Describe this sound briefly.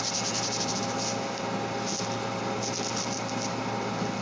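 Fine brush-pen tip stroking across glossy photo paper, a dry scratchy rubbing that comes in several runs of short strokes.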